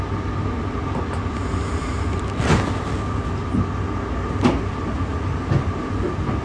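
Steady room hum with a thin, constant whine, and a handful of light clicks at irregular intervals.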